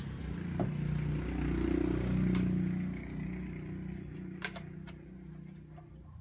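A motor vehicle's engine passing by, its low rumble swelling about one and a half seconds in and fading away. A few light clicks of plastic flower pots being handled.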